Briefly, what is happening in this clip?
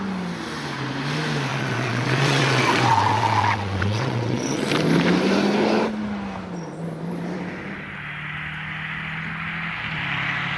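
Rally car engines at full throttle: first an engine revving up and down through quick gear changes with tyre noise on a loose surface.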